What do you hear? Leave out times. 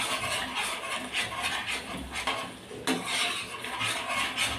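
A spatula stirring and scraping a thick, oily cream-and-masala gravy around a kadai, with a steady wet scraping.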